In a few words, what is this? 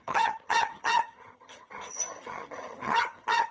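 dog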